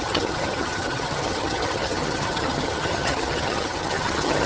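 Chicken curry bubbling in a frying pan over a full flame: a steady soft hiss with faint pops as the released chicken juices cook down.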